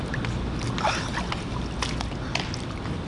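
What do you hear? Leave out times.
Wind buffeting the microphone over a steady rumble, with pool water splashing and lapping.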